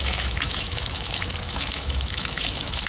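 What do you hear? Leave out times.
Water pouring and trickling, with scattered small knocks.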